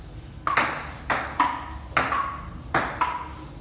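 Table tennis serve and rally: the celluloid ball clicking off the paddles and the wooden table top, about seven sharp pocks with a short ring, the first just under a second in.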